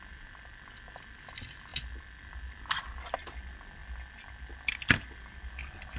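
A few sharp clicks and taps of a small die-cast toy car being handled and lifted off a display turntable, the loudest about five seconds in, over a faint steady hum.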